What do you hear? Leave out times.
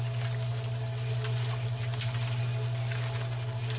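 Small electric motor of a miniature DIY cement mixer running steadily: an even, low hum with a fainter whine above it.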